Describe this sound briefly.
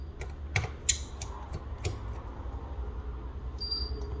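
Scattered sharp clicks and taps of small tools and plastic parts as a Samsung Galaxy A03s phone is handled and pried apart, with a few brief high squeaks, over a low steady hum.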